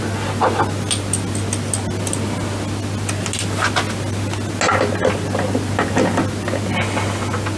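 Scattered light clicks and clinks of metal hand tools being handled on a workbench as a socket and wrench are picked out for torquing the transmission cover bolts, with a sharper click about four and a half seconds in.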